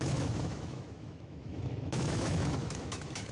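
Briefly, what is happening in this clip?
Fireworks firing at close range from the launch site. First comes a series of single sharp bangs, each ringing out.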